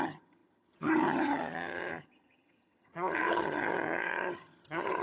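Camel calling: a series of long, wavering calls, each a second or so, with short pauses between them.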